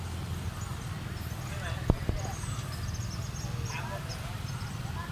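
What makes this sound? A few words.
ambience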